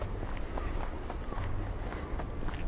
Ziegelwiese Park, Halle (Saale), Germania - WLD2020, World Listening Day 2020, in Halle, double path synchronized recording:A
Halle_World_Listening_Day_200718
WLD2020, World Listening Day 2020, in Halle, double path synchronized recording
In Halle Ziegelwiese Park, Saturday, July 18, 2020, starting at 7:48 p.m., ending at 8:27 p.m., recording duration 39’18”
Halle two synchronized recordings, starting and arriving same places with two different paths.
This is file and path A: